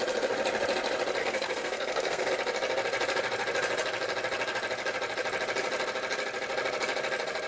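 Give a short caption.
Linemar J-2734 toy steam engine running steadily under steam, a fast, even mechanical clatter with no change in speed.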